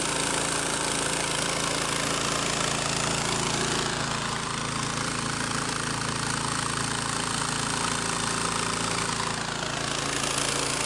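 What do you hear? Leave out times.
Small Predator gasoline engine running steadily as it belt-drives a huge centrifugal blower fan, with the rush of the air it moves; the engine is too small for the fan.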